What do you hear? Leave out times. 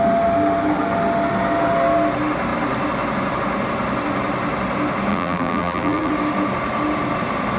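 OMG Zanoletti CNA 250 x 1500 CNC lathe running with a steady mechanical whine from its spindle drive.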